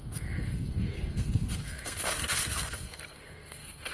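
Wind buffeting the microphone in a low, uneven rumble, with a couple of soft knocks about two and a half seconds in.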